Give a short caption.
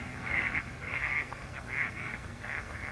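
Waterfowl calling.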